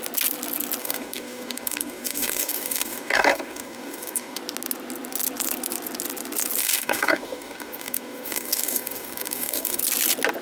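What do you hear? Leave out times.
Hard plastic lollipop-shaped slime containers clicking and tapping against each other and the tabletop as they are picked up and set down, with crinkling of a clear plastic packaging bag. The sounds are many sharp, separate clicks with soft rustling between them.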